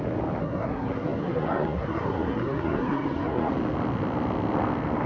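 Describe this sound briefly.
Steady rushing roar of wind buffeting a camcorder microphone on an open-air skyscraper rooftop.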